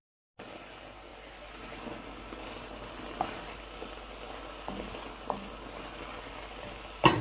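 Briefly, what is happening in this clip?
Sliced mushrooms and flour frying in butter in a pot with a faint, steady sizzle as the flour cooks, while a wooden spoon stirs them.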